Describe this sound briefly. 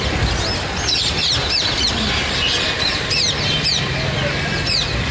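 Many birds chirping in short, quickly repeated falling chirps over a steady background din.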